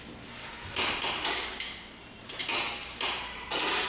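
Irregular clicks and knocks as a telephone handset is lifted from its cradle and its buttons are pressed to dial.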